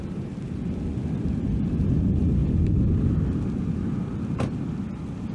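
Thunder rolling from a severe thunderstorm: a deep, low rumble that swells to a peak about halfway through and then fades, with a brief click near the end.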